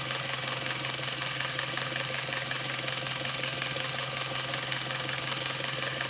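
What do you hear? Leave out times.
LEGO Technic electric motor running steadily, driving a train of plastic Technic gears, with a continuous whir and whine from the motor and the meshing gear teeth.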